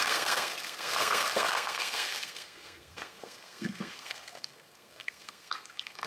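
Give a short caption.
A ceramic baking dish set down on a wooden table with a sharp knock.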